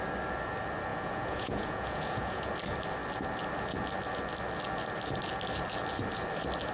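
Knife and fork cutting into a pan-fried, cheese-stuffed meatball: metal cutlery clicks and taps on the plate, the loudest about one and a half seconds in, then several more spread over the next five seconds, with a fine crackling as the browned crust gives way.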